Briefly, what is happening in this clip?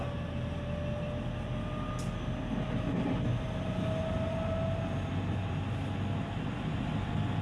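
Running sound of a JR West 207 series electric train heard from inside the car: the early VVVF inverter and traction motors whine in a tone that rises slowly and steadily as the train gathers speed, over the rumble of wheels on rail.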